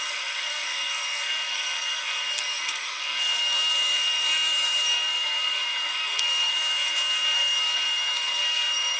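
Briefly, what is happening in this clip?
Bandsaw running, cutting wooden pieces, with a steady whine.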